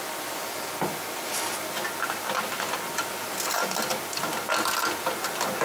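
Scattered small clicks and ticks, a few louder ones in the second half, from hands handling a fiber-optic patch cable and its plastic connector at a network switch.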